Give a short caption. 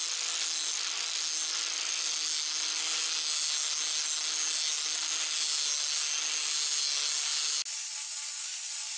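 Harbor Freight 4.5-inch angle grinder grinding the edge of a steel lawn mower blade: a loud steady grinding hiss over the motor's whine, which dips in pitch a few times as the wheel is pressed into the metal.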